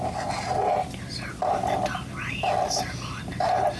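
Black felt-tip marker squeaking and scratching on paper in four strokes. A longer stroke for a small circle comes first, then three short strokes for eyelashes about a second apart.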